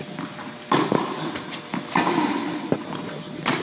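Tennis rally: a ball struck by rackets and bouncing on a hard court, heard as about four sharp pops roughly a second apart.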